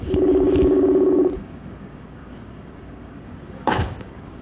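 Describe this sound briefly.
Ringback tone of an outgoing smartphone call, heard through the phone's speaker.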